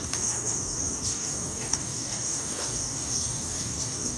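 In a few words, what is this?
paper bag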